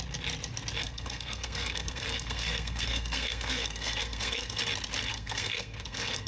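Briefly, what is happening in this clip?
Lego Technic 858 Auto Engines model, a three-piston plastic engine, turned by hand.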